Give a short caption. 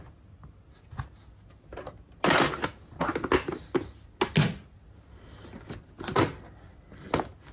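Clear plastic VHS clamshell cases and cassettes being handled: irregular plastic clicks, clacks and rattles as cases are picked up, opened or shut, and set down, some in quick clusters.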